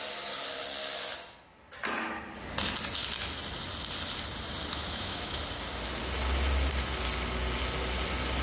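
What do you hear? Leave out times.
Wire-feed (MIG) welding on the steel corner of a Caterpillar D8 dozer blade: a steady hiss of the welding arc, broken by a few short pauses.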